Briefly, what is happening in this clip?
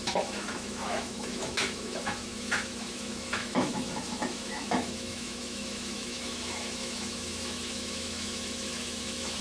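A stick of butter melting in a pot over a gas flame, with faint scattered sizzles and crackles over a steady low hum.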